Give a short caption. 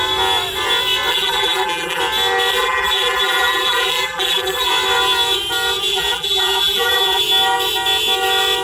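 Many car horns honking at once, long overlapping blasts held without a break, the kind of massed honking drivers give in support of a street protest.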